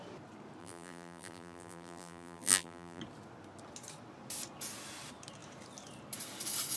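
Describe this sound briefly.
Small metal clicks as new stainless abutment clips are pressed onto a brake caliper bracket.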